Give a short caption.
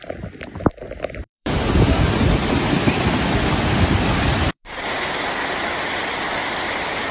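Cyclone Shaheen's wind and rain: gusty windblown rain.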